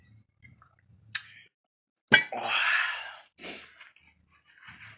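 A person's breath and mouth sounds: faint smacking and small clicks, then a loud rush of breath starting with a click about two seconds in, and a shorter one about a second later.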